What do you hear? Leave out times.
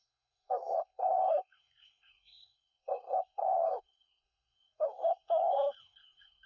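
Spotted dove cooing.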